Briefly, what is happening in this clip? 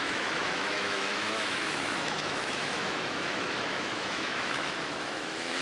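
Several off-road dirt bike engines revving up and down over and over as riders work through log and rock obstacles, over a dense, steady wash of arena noise.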